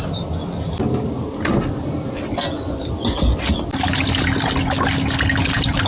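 Water poured from a plastic bottle into a metal wok, splashing and trickling from about three and a half seconds in. Before that, a few handling knocks, the loudest one about one and a half seconds in.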